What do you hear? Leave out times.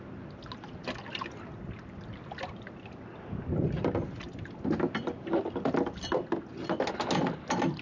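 Handling noise from a fishing rod and baited rig.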